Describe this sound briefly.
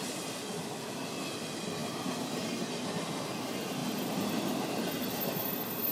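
Double-stack intermodal container cars of a Florida East Coast Railway freight train rolling past at speed: a steady rolling noise of steel wheels on the rails, with faint high ringing tones above it.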